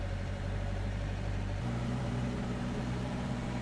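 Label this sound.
backhoe engine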